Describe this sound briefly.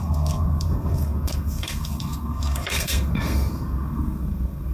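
Small clicks and taps of metal stud earrings and their backs being handled and pulled off a paper earring card.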